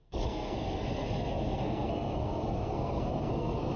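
Hot air balloon's propane burner firing, a loud steady roar of flame. The roar breaks off briefly near the start and comes straight back on.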